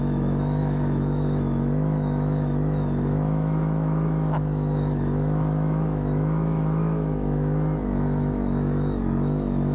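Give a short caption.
CFMoto 1000 ATV's V-twin engine running hard at steady, high revs while climbing with two riders aboard.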